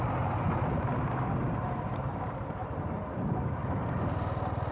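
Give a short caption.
A motor vehicle's engine running steadily while under way, mixed with wind and tyre noise on an unpaved dirt road.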